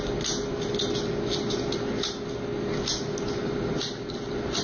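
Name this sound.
lighter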